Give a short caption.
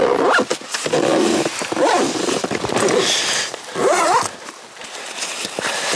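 A zipper on a nylon folding-kayak carry bag being pulled in several quick rasping runs, with rustling and handling of the bag between them.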